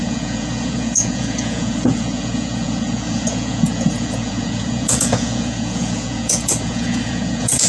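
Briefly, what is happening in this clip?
Scattered short, sharp metallic clicks and snaps of a hand tool prying nickel-strip tabs off the cells of a lithium battery pack.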